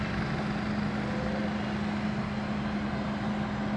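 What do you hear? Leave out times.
Pacific National 83 class diesel locomotives working under power at a distance.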